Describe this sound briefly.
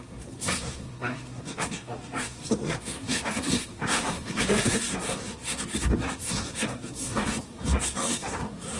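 Charcoal pencil scratching on drawing paper in many short, quick strokes, some louder than others.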